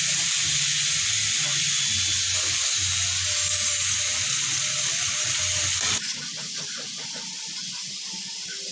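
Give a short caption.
Bananas frying in hot oil and caramelised sugar in a pan, sizzling steadily while a metal spatula scrapes and clicks against the pan as the pieces are turned and lifted out.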